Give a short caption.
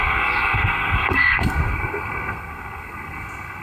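Static hiss from a President Grant CB radio's speaker tuned to single sideband between stations, broken by several sharp clicks as the mode switch and knobs are turned.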